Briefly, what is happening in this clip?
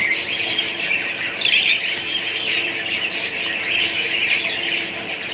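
Dense, unbroken chirping and squawking from many caged birds, with a steady low hum underneath.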